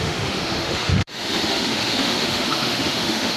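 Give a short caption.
Steady rush of water from a waterfall and its stream running over shallow rocks.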